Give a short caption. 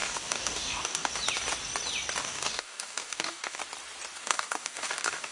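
Forest ambience: a steady high two-note insect-like whine and short bird-like chirps over a scatter of many sharp little clicks.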